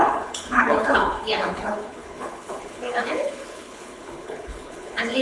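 Indistinct women's voices over a wooden spoon stirring in a cooking pot, with a sharp knock about half a second in.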